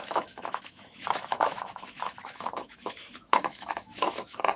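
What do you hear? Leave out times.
Irregular light clicks, taps and scraping of small metal parts and hand tools being handled during motorcycle engine work.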